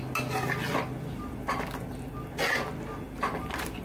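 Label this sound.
ladle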